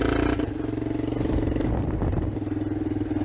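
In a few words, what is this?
ATV engine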